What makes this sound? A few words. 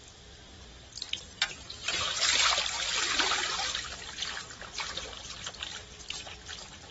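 water splashing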